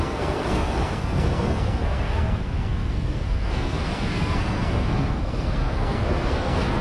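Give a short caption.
Wind rumbling steadily on the microphone over surf washing against shoreline rocks.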